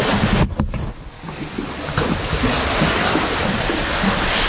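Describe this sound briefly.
Water sloshing and splashing steadily as someone wades through a muddy cave stream.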